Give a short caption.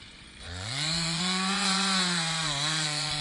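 Chainsaw running at high revs, its pitch wavering up and down as it cuts into a spruce.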